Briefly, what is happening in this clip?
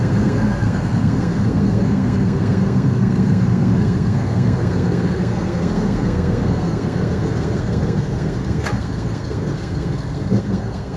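Skoda 706RT six-cylinder diesel of a 1977 Jelcz 272MEX city bus running under way, heard from inside the passenger cabin, its note rising and falling with road speed.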